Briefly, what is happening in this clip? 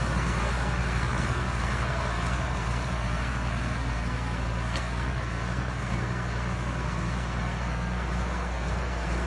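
Case IH 7210 Magnum tractor's six-cylinder diesel engine running steadily as the tractor drives.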